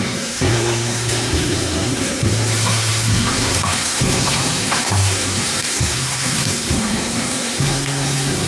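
Grated carrots and chopped onions sizzling in hot oil in a frying pan, stirred with a spatula. The sizzle starts suddenly as the carrots go in, then carries on with small crackles and pops.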